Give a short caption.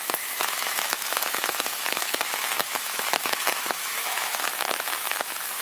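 Steady rain falling, with many small drops and drips pattering on nearby surfaces.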